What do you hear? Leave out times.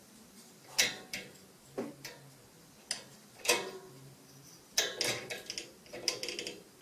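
Metal slide-bolt latch and wire door of a cage clicking and rattling as a cat paws and bites at the bolt.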